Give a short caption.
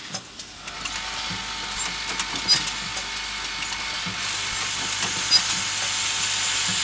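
Automatic single spot welding machine on a tin can line running: a steady high hiss with sharp clicks and clacks from its pneumatic mechanism at irregular intervals.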